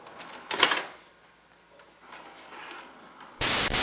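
A VHS cassette goes into a Sharp VCR with a clunk about a second in, followed by faint whirring and clicking from the loading mechanism. Near the end, loud, even TV static hiss comes on.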